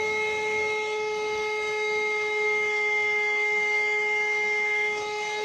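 Handheld vacuum cleaner running with a steady high-pitched motor whine and a hiss of air as it sucks up loose granules. Right at the end it is switched off and the whine slides down in pitch as the motor winds down.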